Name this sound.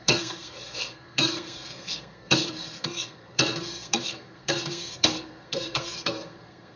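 stirring utensil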